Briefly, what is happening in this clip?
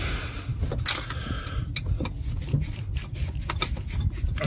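A stuck rubber coolant hose being twisted and worked loose on its pipe stub by hand: rubber rubbing and scraping, with scattered light clicks and knocks of hands and fittings against the engine bay. The hose is coming free as it is wiggled.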